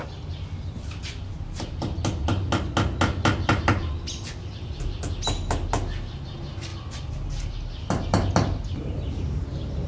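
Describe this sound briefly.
Small birds chirping in short, repeated high notes, over a low steady background rumble. Earlier, a run of rapid clicks.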